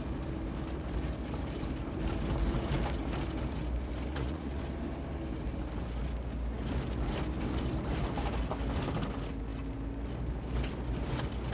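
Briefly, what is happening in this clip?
Cabin noise of a 2020 Kia 4x4 driving on a rough dirt and gravel road: steady low rumble of tyres on the track, an engine hum that drifts up and down a little, and scattered clicks and rattles from stones and the body.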